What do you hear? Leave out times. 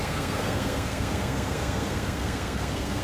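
Flight Design CTSW microlight's Rotax 912 engine and propeller droning steadily, heard from inside the cockpit with airflow noise, at low approach power.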